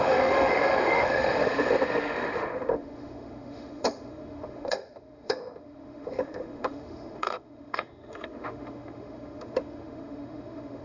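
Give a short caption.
ProtoTRAK lathe running with metal scraping on a spinning brass nozzle body, in several louder stretches over a steady whine.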